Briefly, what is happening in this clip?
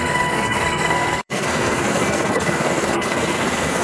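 UH-60 Black Hawk helicopter running, its rotors and turbine engines making a steady noise with a constant high whine.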